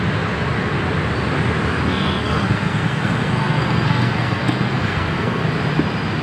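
Steady background din of an open-air street market with road traffic noise running under it.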